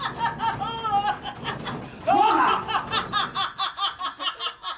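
A woman laughing heartily in rapid, repeated ha-ha bursts, with a fresh loud outburst about two seconds in.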